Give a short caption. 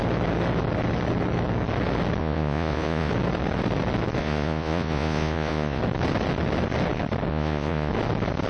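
Loud wind rushing over a motorcycle dashcam's microphone while riding in traffic.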